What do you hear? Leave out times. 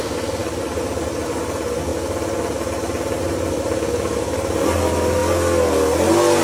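Aprilia RS-GP MotoGP race bike's V4 engine running at a steady idle.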